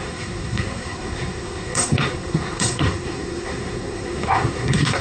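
Button clicks on a Launch BST-460 handheld battery tester being pressed to start a battery test: a few sharp clicks about two seconds in, and another cluster near the end.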